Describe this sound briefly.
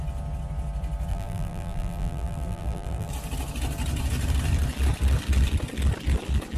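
1969 Camaro's 496 big-block Chevy V8 idling, heard under the car at the QTP Screamer muffler's electric cutout.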